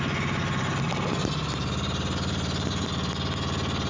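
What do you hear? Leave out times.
Small fishing boat's engine running steadily at a constant speed.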